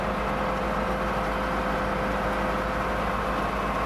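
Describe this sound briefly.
Heavy truck diesel engines and hydraulic machinery running steadily, with a low rumble and a steady hum. The sound shifts abruptly a few times.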